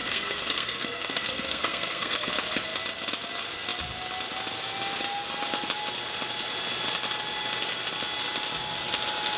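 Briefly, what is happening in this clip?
Welding arc of an ESAB Rebel EMP 235ic running .045 in gas-shielded flux-cored wire on a horizontal fillet weld.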